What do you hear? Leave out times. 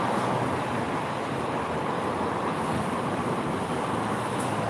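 Steady outdoor city noise with a constant traffic-like rush.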